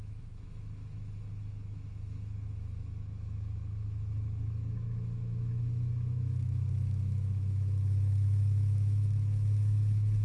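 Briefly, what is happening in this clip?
Tow boat's engine pulling a barefoot water skier off the boom.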